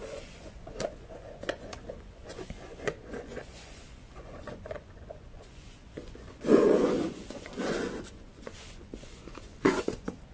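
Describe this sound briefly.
Hands handling a small model garage diorama.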